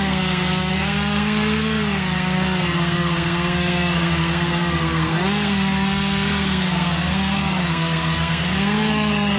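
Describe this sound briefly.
Chainsaw cutting through a Canary Island pine limb, its pitch rising and falling as it loads in the cut.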